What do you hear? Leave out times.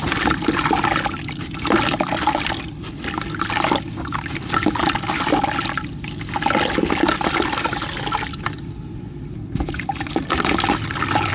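Hands squishing wet, sandy mud and sloshing muddy water in a bucket.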